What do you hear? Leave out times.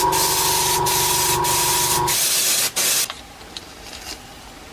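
Airbrush spraying, a loud hiss broken by a few short pauses, over the steady hum of its small air compressor.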